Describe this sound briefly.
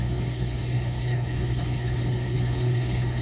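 Diamond-cut wheel lathe spinning an alloy Ford Raptor wheel while its cutting tool skims across the wheel face. The machine gives a steady low hum with several thin, higher whines, slowly growing louder.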